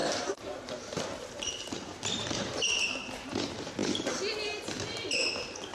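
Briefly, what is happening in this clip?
Indoor court sounds of a korfball game in an echoing sports hall: players' shoes squeaking and thudding on the floor, the ball being passed and caught, and players' shouted calls.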